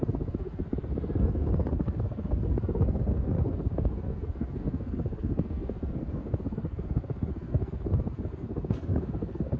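Hunter Osbourne 54-inch ceiling fan running at speed, its air movement making a loud, low, fluttering rush on the microphone. A faint tick sounds about nine seconds in.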